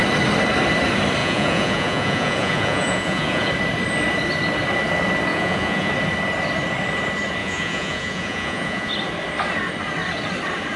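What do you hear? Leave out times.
Southern Class 377 Electrostar electric multiple unit running away along the track, its running noise fading steadily as it recedes.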